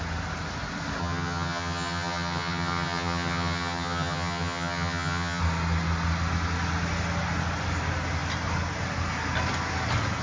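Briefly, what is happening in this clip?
Komatsu crawler excavator's diesel engine running steadily as the machine digs and loads.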